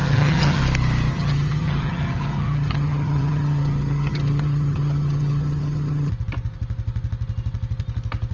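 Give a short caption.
ATV engine idling steadily.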